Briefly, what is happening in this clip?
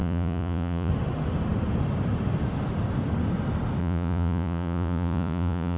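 Steady, low road and engine rumble of a moving car, heard from inside the cabin.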